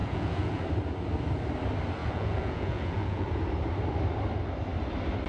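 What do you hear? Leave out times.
Ryanair Boeing 737's jet engines running loudly as the airliner moves along the runway.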